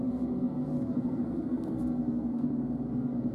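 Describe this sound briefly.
Class 158 diesel multiple unit's underfloor diesel engine idling with a steady hum while the train stands at the platform, heard from inside the carriage.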